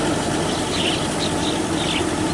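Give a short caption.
TAFE 5900 tractor's diesel engine running steadily under load as it pulls a rotary tiller through waterlogged paddy mud.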